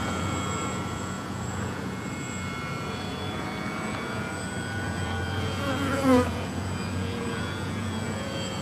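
Radio-controlled aerobatic model plane's motor and propeller buzzing overhead, its pitch drifting with the throttle as it manoeuvres. About six seconds in there is a brief, louder swoop that falls in pitch.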